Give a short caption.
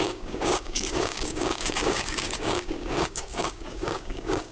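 Close-up crunching and chewing of frozen sweet-ice chunks coated in green powder.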